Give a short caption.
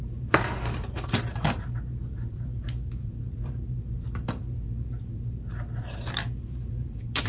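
Plastic and metal laptop parts being handled: scattered small clicks and short scraping rustles as a Dell Inspiron 15-5552 motherboard and its ribbon cable are worked free and lifted out of the chassis, over a steady low hum.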